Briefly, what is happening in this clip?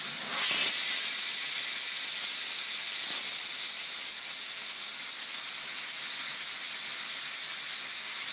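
CNC lathe running with coolant spraying, a steady loud hiss.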